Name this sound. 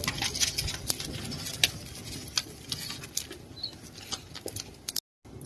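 fire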